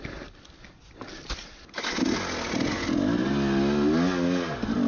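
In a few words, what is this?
dirt bike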